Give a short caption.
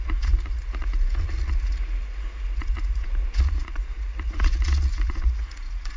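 Mountain bike ridden fast down a dirt singletrack: wind buffets the helmet-mounted microphone with a deep rumble, over tyre noise on dirt and leaves and the bike clattering over bumps.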